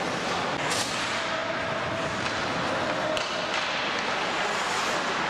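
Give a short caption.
Ice hockey game sound in an arena: a steady wash of skating and crowd noise, broken by a few sharp clacks of stick and puck.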